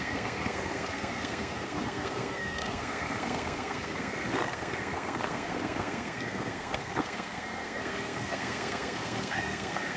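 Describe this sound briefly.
Suzuki Address 110 scooter's engine running steadily under load as it climbs a hill, heard from the rider's seat.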